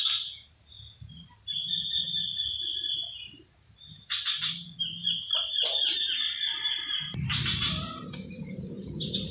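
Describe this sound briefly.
Insect chorus: a steady high-pitched drone.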